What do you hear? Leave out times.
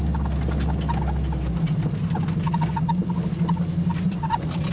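Subaru flat-four engine running under load, heard from inside the cabin while driving over a rough dirt field, with scattered knocks and rattles from the body as it hits bumps.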